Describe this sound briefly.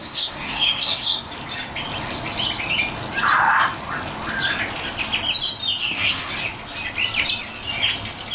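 Caged songbirds chirping and calling, many short notes overlapping.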